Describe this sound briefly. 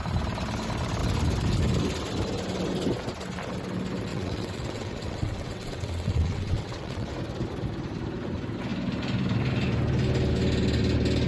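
Mitsubishi Canter dump truck's 4D33 four-cylinder diesel engine running: idling.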